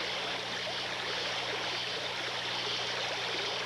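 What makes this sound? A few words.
stream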